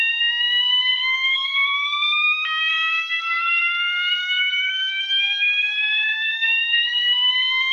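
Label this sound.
fire alarm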